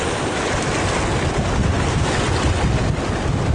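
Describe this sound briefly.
Sea surf washing over intertidal rocks, with wind rumbling on the microphone.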